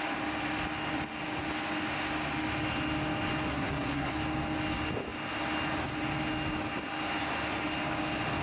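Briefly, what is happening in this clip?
Jet engines of a Boeing 737 at takeoff power, heard across the runway.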